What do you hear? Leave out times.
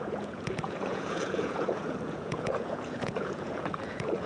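Kayak being paddled through small wind-driven waves from behind: a steady rush and slosh of water along the hull, with many small sharp clicks and slaps of water on the hull and paddle scattered through.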